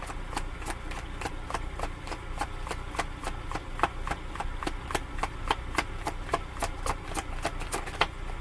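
Tarot cards being shuffled in the hands: a steady run of light card taps and flicks, several a second, which stops shortly before the end and is followed by one sharper snap.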